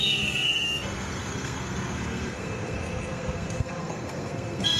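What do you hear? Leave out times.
Ride inside a three-wheeled auto-rickshaw in town traffic: steady engine and road rumble.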